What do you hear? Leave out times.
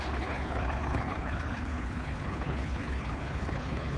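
Steady low hum of a large vehicle's diesel engine idling, with no change in pitch.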